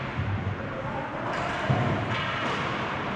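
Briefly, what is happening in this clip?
Ice hockey game noise heard from beside the goal.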